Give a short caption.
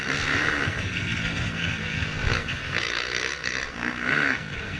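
KTM 250 dirt bike engine revving up and down over and over as the rider accelerates and backs off through jumps and corners.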